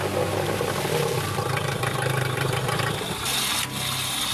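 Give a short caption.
Yamaha 15 hp outboard motor running under load, its 3D-printed propeller churning water in a test tank.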